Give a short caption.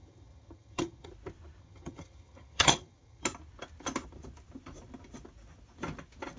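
Irregular light clicks and taps from hands handling a brass mantel clock and its quartz movement at the back of the case.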